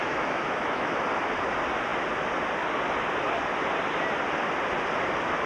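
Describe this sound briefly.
Steady roar of whitewater rapids, water pouring over and around boulders.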